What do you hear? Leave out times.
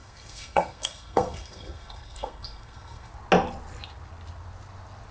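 A wooden spatula knocking and scraping against a pan while stirring pieces of chicken breast, with several sharp knocks.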